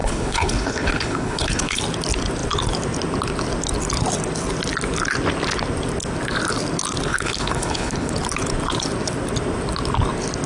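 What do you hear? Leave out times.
Close-miked chewing of Malang Cow soft, sticky chewy candy: irregular sticky mouth clicks and smacks, over a steady hiss from a microphone run at full gain.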